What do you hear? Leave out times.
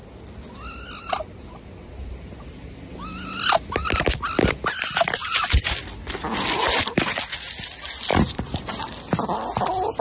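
Muscovy duck right at the microphone, making short soft calls.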